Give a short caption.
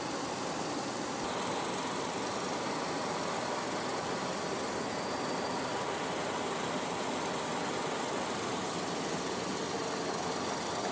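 A steady, engine-like rushing noise that changes abruptly in character several times, as at edits between clips.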